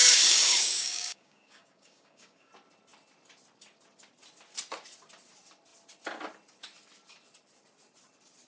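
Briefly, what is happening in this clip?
A corded jigsaw running steadily as it cuts a curve through a thick pine tabletop, with a fizzing cutting hiss over the motor's whine; its pitch sags briefly a few times under load.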